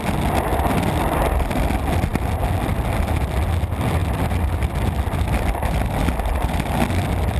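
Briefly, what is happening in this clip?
Skateboard wheels rolling fast over an asphalt path, a loud steady rumble picked up close to the deck, with a few sharp knocks now and then.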